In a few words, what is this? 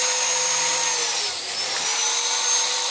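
biscuit jointer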